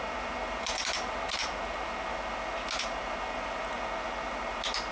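Keystrokes on the IBM PC 5150's Model F keyboard, with its buckling-spring keys clicking: a quick run of key presses about a second in, a single one near three seconds and a pair near the end, as the BASIC command LIST is typed and entered.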